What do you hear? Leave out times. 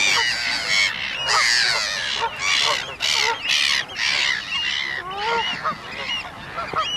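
Mixed waterbird colony calling.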